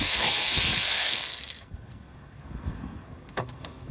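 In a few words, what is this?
tools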